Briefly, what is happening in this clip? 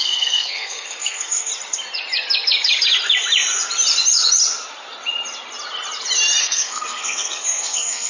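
High-pitched chirping and twittering calls in repeated bouts, many of them fast trills, with short lulls between bouts.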